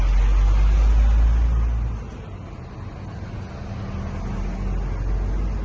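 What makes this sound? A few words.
fire truck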